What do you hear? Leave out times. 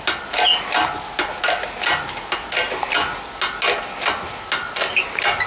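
A shop press being worked to push the crankshaft out of a snug bearing in an opposed-twin engine block.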